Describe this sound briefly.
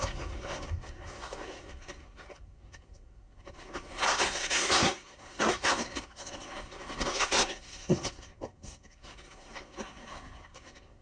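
Foam packing wrap being handled and clear plastic tape being peeled off it, in irregular rustling and crinkling.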